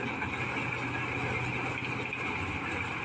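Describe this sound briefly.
Mobile corn sheller running steadily under load, its engine and threshing drum working as whole unhusked corn cobs are fed into the hopper and kernels pour out of the chutes into plastic basins.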